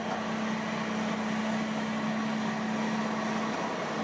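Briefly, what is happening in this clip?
Pushback tug's engine running steadily under load while towing an Airbus A340-300 by a towbar on its nose gear.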